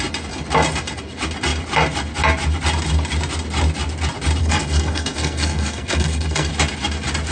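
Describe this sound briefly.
A carrot being grated on a stainless-steel box grater: quick, repeated rasping strokes.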